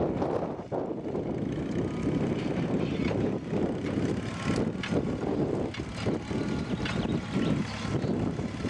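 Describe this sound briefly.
Massey-Harris Pony tractor's small four-cylinder engine running steadily under load while pulling a single-bottom mounted plough through grassland.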